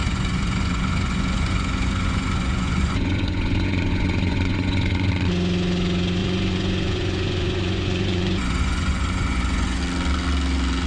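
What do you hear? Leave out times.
Carbureted light-aircraft piston engine and propeller of a Lancair 320 at takeoff power during the takeoff roll.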